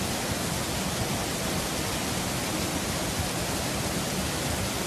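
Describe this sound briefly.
Water pouring over the low stepped stone weirs of a city stream: a steady, even rush of falling water that does not change.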